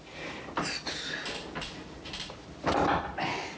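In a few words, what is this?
creaking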